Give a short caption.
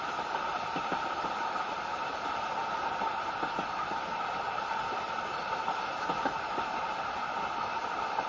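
Steady running noise of a narrow-gauge railway carriage on the move, heard from inside: a constant rattle and hum with occasional faint clicks from the wheels and track.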